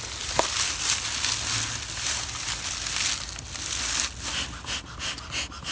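Dry pine straw and leaves crunching and crackling as they are grabbed and stuffed into a bee smoker. Then, for the last couple of seconds, the smoker's bellows are pumped in short, even puffs of air, about three a second.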